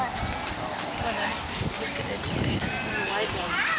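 Background chatter of several people's overlapping voices, none of it close or clear, with a few soft low thumps.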